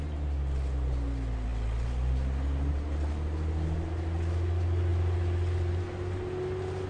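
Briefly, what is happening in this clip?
Centurion tank's Rolls-Royce Meteor V12 petrol engine running and getting louder as it approaches.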